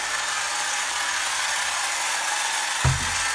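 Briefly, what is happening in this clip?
Vintage battery-operated tin toy Volkswagen Beetle convertible by TN Nomura running across a wooden floor.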